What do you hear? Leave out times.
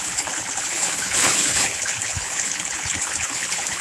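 Steady splashing of a water jet from a pipe spout falling onto the surface of a koi tank.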